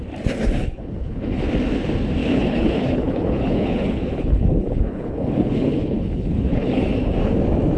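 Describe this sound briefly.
Wind rushing over the microphone together with a snowboard sliding and scraping over packed snow. The sound is loud and continuous, with brief lulls a few times.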